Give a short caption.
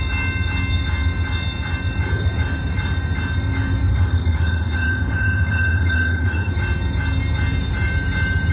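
Railroad grade-crossing bell ringing without a break, over the low rumble of an approaching Amtrak diesel passenger locomotive.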